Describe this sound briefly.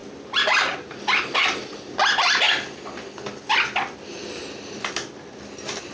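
Parrot chicks (young monk parakeets and conures) squawking: short, harsh calls repeated at uneven intervals, often two or three in quick succession.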